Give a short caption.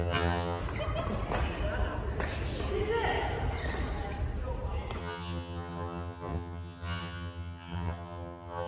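Badminton rally.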